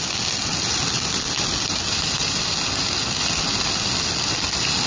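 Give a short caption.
Sausages sizzling in a steel frying pan, with a few sharp metal clinks.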